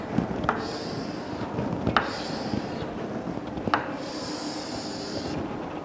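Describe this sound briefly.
Chalk drawing straight lines on a chalkboard.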